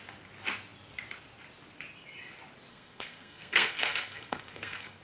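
Crinkling of a plastic surprise-bag packet and small clicks as toys are handled, in a few short bursts, the loudest about four seconds in.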